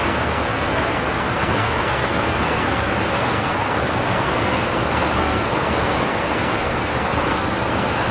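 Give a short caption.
Steady in-flight aircraft noise, engine and airflow rush heard from inside an aircraft.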